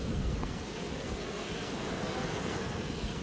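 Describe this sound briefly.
Sea surf breaking and washing up a sandy beach.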